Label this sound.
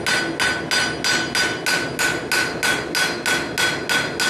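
hammer and anvil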